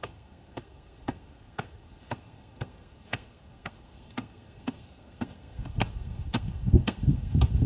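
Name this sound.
knocking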